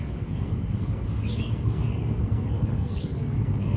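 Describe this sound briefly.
Outdoor ambience: birds chirping in short, scattered calls over a steady low background rumble.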